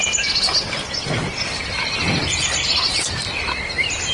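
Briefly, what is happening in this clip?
A horse neighing.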